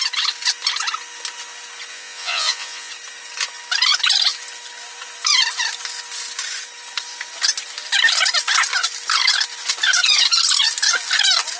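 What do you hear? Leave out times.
Hands working over an EPP foam model airplane.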